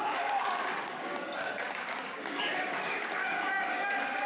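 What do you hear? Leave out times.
Basketball game in a gym: spectators' voices shouting and talking, with the ball bouncing on the court in short knocks.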